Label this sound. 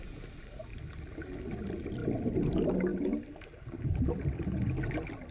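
scuba bubbles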